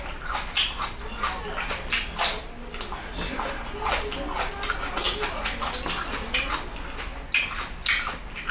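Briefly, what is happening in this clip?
Close-up mouth sounds of a person chewing soft food with the mouth open: wet smacks and irregular clicks all through.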